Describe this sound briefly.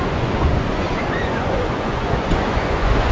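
Shallow sea waves breaking and washing over a sandy shore in a steady rush, with wind buffeting the microphone.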